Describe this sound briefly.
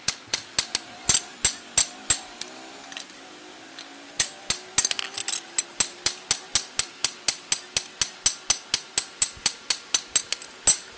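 Hand hammer striking a leaf-spring steel cleaver blade on a steel anvil block.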